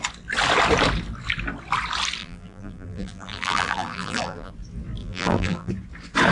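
Water splashing and sloshing against the side of a small fishing boat as a hooked fish is drawn up to the surface, with a much louder splash near the end.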